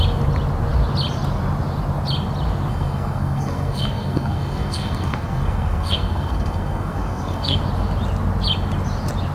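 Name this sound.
bird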